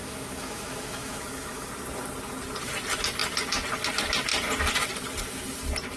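Hot oil crackling and popping as a batter-dipped star-shaped metal mold is lowered into a wok of frying oil: a burst of sharp pops starting about two and a half seconds in and lasting a couple of seconds, with a few stray pops after. Before that only a faint steady background.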